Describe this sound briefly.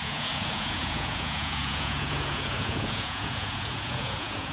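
Traffic on a rain-soaked city road: a steady hiss of tyres on wet asphalt over a low hum of car and bus engines.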